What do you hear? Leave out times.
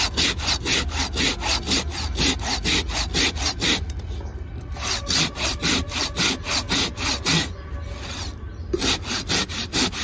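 Hand pruning saw cutting into a thick Celtis australis trunk with quick, steady back-and-forth strokes, rasping through the wood. The sawing stops briefly a few times and starts again.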